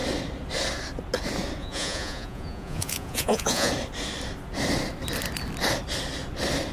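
A person breathing hard in short, audible breaths and sniffs, roughly one a second, with a few sharp clicks and a louder snap about three seconds in.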